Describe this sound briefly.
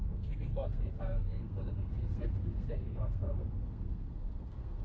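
Steady road and engine noise heard inside a moving car's cabin, a constant low rumble as the car drives along a wet, slushy road.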